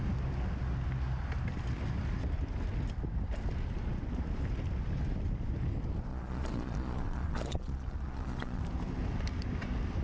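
Wind buffeting the microphone of a camera on a moving mountain bike, over the rumble of knobby tyres on a dirt trail, with scattered clicks and rattles from the bike.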